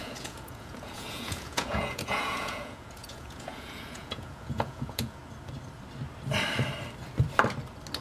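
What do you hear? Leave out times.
Scattered light clicks, taps and scraping from a metal fire-extinguisher mounting bracket being handled against a wall while its screw holes are marked in pencil.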